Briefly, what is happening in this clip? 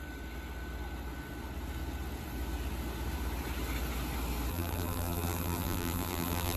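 A train approaching: a deep rumble that grows steadily louder.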